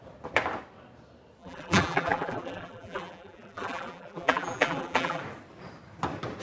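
Foosball table in play: irregular sharp clacks and knocks of the ball and rods, about a dozen, with a quieter stretch about half a second in and a quick run of knocks after the midpoint.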